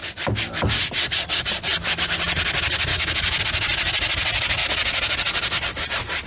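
Hand scrub brush scrubbing a boat's interior in rapid back-and-forth strokes, with a few short falling squeaks near the start.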